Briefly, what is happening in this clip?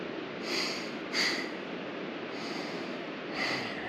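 A man breathing hard in several heavy breaths over a steady hiss, winded from climbing a steep hillside on foot.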